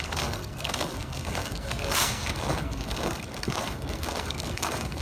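Boots of a marching column striking wet asphalt in step, about two footfalls a second, over a steady low rumble; one sharper, louder strike comes a little over one and a half seconds in.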